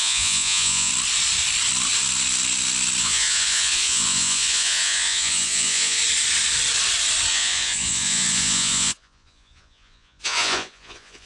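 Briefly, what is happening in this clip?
Handheld electric power tool running hard against an old concrete foundation, its motor pitch sagging and recovering over and over as it bites into the concrete.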